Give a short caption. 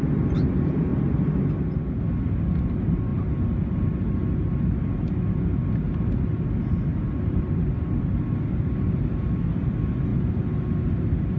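Airbus A320 cabin noise heard from a window seat over the wing during descent.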